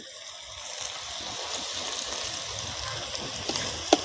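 Curry leaves and sliced onions sizzling in hot oil in a clay pot, the hiss swelling over the first second as the leaves go in and then holding steady. A few light clicks of the metal slotted ladle against the pot, mostly near the end.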